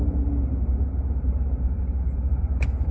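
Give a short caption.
Car idling: a steady low rumble heard inside the cabin.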